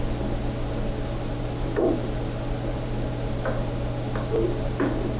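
Steady low electrical hum from a TV recorded off its speaker, with a few brief soft sounds about two, three and a half, four and a half, and five seconds in.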